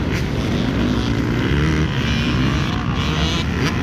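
Several dirt bike engines running together, idling with revs that rise and fall now and then.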